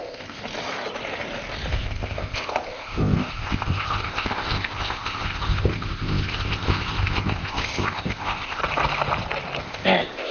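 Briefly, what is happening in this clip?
Bicycle riding fast over a rough trail.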